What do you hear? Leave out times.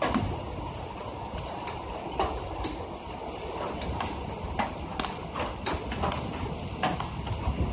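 Heavy raindrops tapping irregularly on a window ledge and on the body of the phone that is recording.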